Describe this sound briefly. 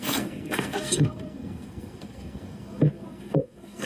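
Handling a plastic personal blender cup full of egg batter.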